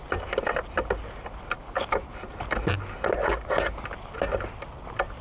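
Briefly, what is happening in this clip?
Footsteps on a dirt trail strewn with dry leaves and twigs: irregular crunches and snaps.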